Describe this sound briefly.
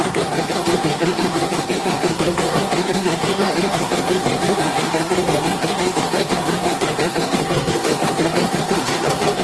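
CNY E900 computerized embroidery machine stitching a design, its needle running steadily at a rapid, even rate without pausing while the hoop carriage moves the fabric.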